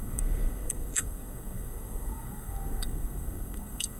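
Mouth clicks isolated from a sung vocal recording by iZotope RX's Mouth De-click in clicks-only preview: a sparse, irregular scatter of small sharp clicks, the loudest just over a second in, over a faint low residue. These are the clicks that the de-click process is about to strip from the vocal.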